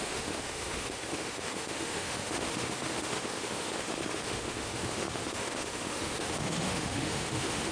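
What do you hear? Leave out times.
Steady light rain, a drizzle, falling on a tarp shelter overhead and the surrounding forest.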